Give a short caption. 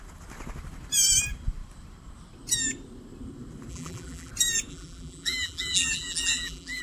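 Songbirds calling.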